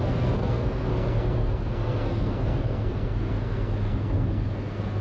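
Fishing boat running underway at sea: a steady low engine drone under the rush of water and wind buffeting the microphone.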